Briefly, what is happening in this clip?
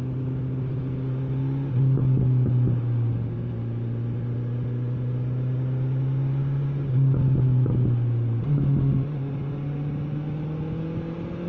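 Stock exhaust of a 2021 BMW S 1000 R's inline-four running at low revs, with its pitch stepping down and up. About six short blips of the throttle break in, each with a cluster of exhaust pops and crackles.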